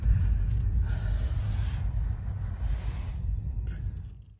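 Car cabin road noise while driving: a steady low rumble of tyres and engine, fading out near the end.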